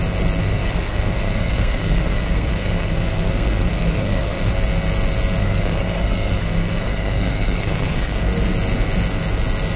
Sound effects > Objects / House appliances
electric static buzzing
My speaker is buzzing monotonously because of slight disconnection. Recorded with Redmi 9C.